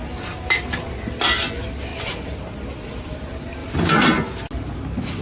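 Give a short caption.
Metal cookware clanking as a large wok and a lidded pot are moved about and set down.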